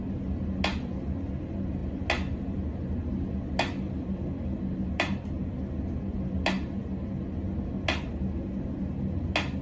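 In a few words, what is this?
metronome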